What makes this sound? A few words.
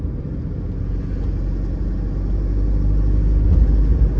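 engine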